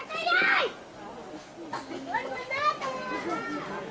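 Children's high-pitched voices calling out, loudest about half a second in, with more calls between two and three and a half seconds.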